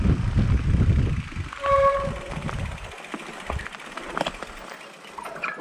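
Mountain bike descending a dirt trail: a loud low rumble of wind and tyre noise on the camera microphone that dies away after about a second and a half. About one and a half seconds in there is a brief pitched squeal of the bike's brakes, followed by quieter rattles and clicks from the bike.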